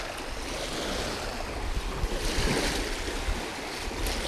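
Wind-driven lake waves splashing and breaking against a rocky shore, with wind buffeting the microphone as a low rumble; one wave breaks louder about two and a half seconds in.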